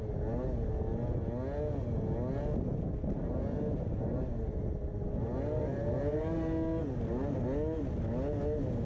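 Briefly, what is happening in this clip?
MBK Booster scooter's tuned Minarelli two-stroke engine under way, its revs rising and falling again and again.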